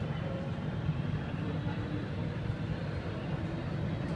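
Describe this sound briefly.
Interior of an Alstom Metropolis C751A metro car pulling out of a station: a steady deep rumble from the running train, with faint whining tones above it.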